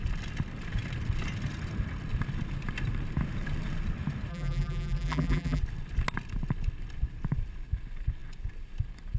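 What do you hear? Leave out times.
A Trek Fuel EX full-suspension mountain bike rolling fast over a dirt trail: a steady low rumble from the tyres and the rushing air, with scattered sharp clicks and knocks as the bike rattles over bumps.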